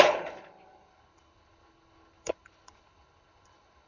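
Air Arms S510 SL carbine .22 PCP air rifle firing a single shot: one sharp report at the very start that dies away within about a second. A few faint clicks follow about two and a half seconds in.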